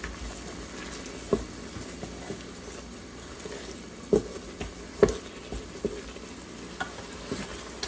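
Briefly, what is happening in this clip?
Wooden spatula stirring shrimp in the inner pot of an Instant Pot, with irregular knocks and scrapes of the spatula against the pot over a low sizzle.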